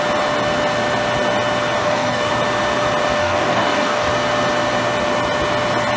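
Karstens universal cylindrical grinder running steadily, its grinding wheel spindle and workhead turning. It makes an even whir with a couple of steady tones, and the spindle sounds good.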